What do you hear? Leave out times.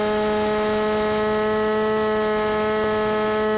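Small fuel-burning engine of an RC aerobatic model plane running steadily in flight, heard from on board the model.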